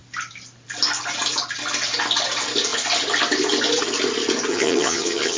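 A stream of urine splashing into toilet-bowl water as a pH test strip is wetted in it. It starts about half a second in and runs steadily, growing fuller partway through.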